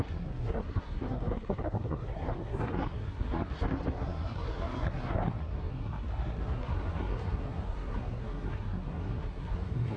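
Wind buffeting the microphone: a loud, continuous low rumble, with a few short pitched voice-like sounds over it in the first half.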